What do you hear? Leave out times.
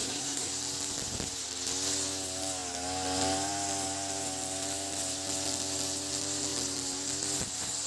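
Ogawa BG330 33cc two-stroke brush cutter running near full throttle while its 2.4 mm square nylon line cuts grass.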